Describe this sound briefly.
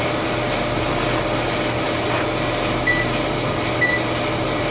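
Microwave oven running as a plasma deposition reactor: a steady low electrical hum.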